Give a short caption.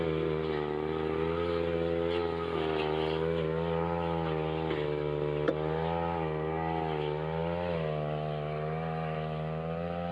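Backpack two-stroke brush cutter with a metal blade running at high revs while cutting grass, its engine pitch wavering up and down with each side-to-side sweep as the blade takes load and frees up.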